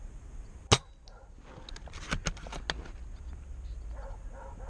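A single sharp airsoft rifle shot about a second in, then a few lighter clicks a second or two later.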